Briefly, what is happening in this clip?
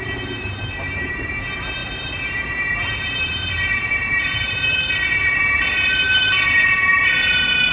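Emergency vehicle's two-tone siren, alternating between a high and a low pitch and growing louder as it approaches.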